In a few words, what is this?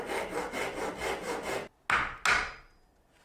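handsaw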